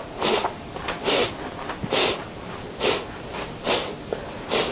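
Kapalabhati breathing done slowly: six short, forceful exhales through the nose, each pumped by a quick contraction of the lower belly, about one a second, with the inhales coming in passively and nearly unheard between them.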